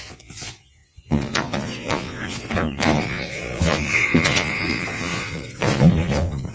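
Metal cab door of an old MAN fire truck being handled and opened: scattered clicks and knocks, with one loud clack about two and a half seconds in and another near the end.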